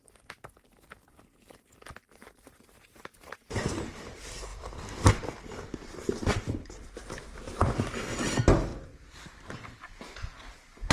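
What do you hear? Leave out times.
Hands working a rubber ATV tire and inner tube on a steel wheel rim.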